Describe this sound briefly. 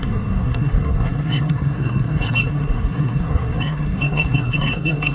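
Boat's outboard motor idling steadily.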